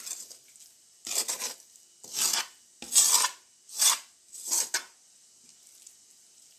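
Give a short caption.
Metal spoon scraping sticky coconut burfi mixture out of a metal kadai and across a stainless steel plate.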